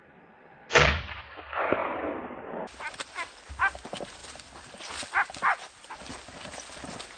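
A gunshot at a wild boar about half a second in, its report echoing off the hillside, with a second sharp crack about a second later. Then footsteps crunching along a dry scrub trail, with a few short pitched calls.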